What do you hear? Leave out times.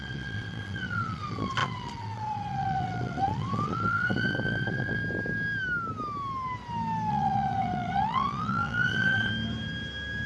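A coast guard patrol boat's siren wails, climbing quickly, holding.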